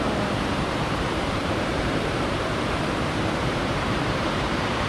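River rapids rushing over rocks, a steady even rush of white water.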